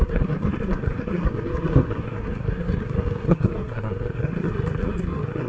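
Single-cylinder KTM Duke motorcycle engine running steadily at low revs as the bike rides over a rough, rocky dirt track, with a few sharp knocks as it jolts over stones.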